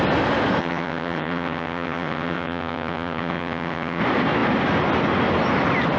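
Boeing 777-300ER's GE90 turbofans running at taxi thrust: a steady, even engine noise that holds its level throughout.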